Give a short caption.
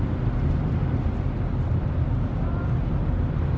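Steady low rumble aboard a moving ferry: the ship's engine drone mixed with wind on the microphone.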